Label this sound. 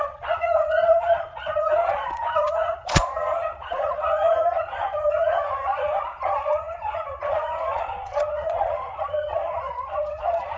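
beagle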